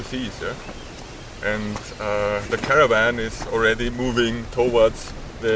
devinska nova ves, near VW logistics center
environmental and civil rights activist indicating the impact of the slovak automotive cluster on the region